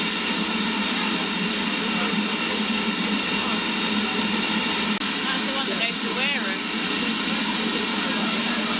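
Steady loud hiss of steam escaping from a standing BR Standard Class 4 steam tank locomotive, over a steady low hum. There is a brief break about four and a half seconds in, and a few short wavering pitched sounds follow soon after.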